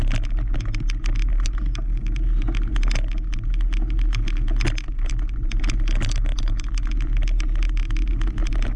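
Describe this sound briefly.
Mountain bike riding a dirt singletrack trail, heard through a bike-mounted camera: a steady low rumble of wind and tyre noise with constant rattling and clicking as the bike and camera mount jolt over roots and rough ground.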